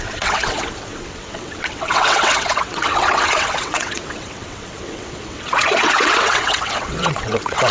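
Shallow muddy water sloshing and splashing as people wade and drag a mosquito net through it, coming in uneven surges, the loudest about two-thirds of the way in.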